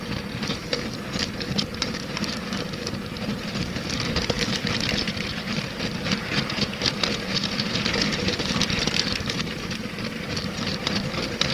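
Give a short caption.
Toy LEGO train running steadily on plastic track, heard from on board: a continuous rapid clicking rattle of the wheels on the track with a steady whine from the electric motor.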